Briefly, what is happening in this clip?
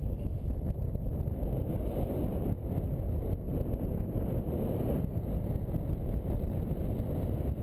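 Airflow over the microphone of a paraglider pilot's camera in flight: a loud, steady low rush of wind noise.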